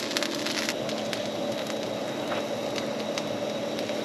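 Steady low crackling and hiss of pupusas cooking on a hot griddle, with a few small clicks in the first second.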